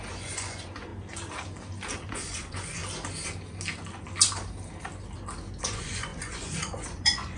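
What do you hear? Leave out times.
Close-miked eating: chewing and wet mouth sounds over soft noodle soup and fried chicken patties, with scattered clicks and clinks of utensils against a glass bowl and plate.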